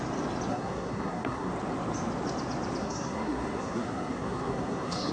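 Steady outdoor background noise with scattered high chirping, and a single sharp click about one and a half seconds in.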